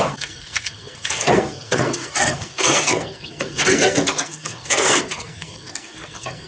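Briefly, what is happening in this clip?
Metal engine parts clanking and scraping against a sheet-metal handcart as they are loaded and shifted, in irregular bursts with short pauses between.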